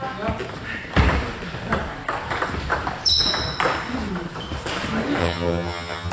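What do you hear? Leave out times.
Table tennis balls clicking off paddles and bouncing on tables in a rally, a quick run of sharp ticks with more ball hits from neighbouring tables mixed in. The hall gives them an echo, and voices talk underneath.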